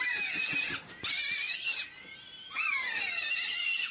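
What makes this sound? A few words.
buzzard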